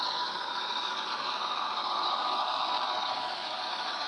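Model locomotive's DCC sound decoder playing an Irish 121 class diesel engine running steadily through the model's small speaker, with a light rattle from the wheels on the model track.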